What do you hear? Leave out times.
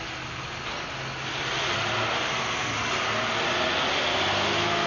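John Deere tractor and its PTO-driven feed mixer wagon running as they pass close by, discharging feed. The engine sound swells as it passes, with a faint whine that rises and falls.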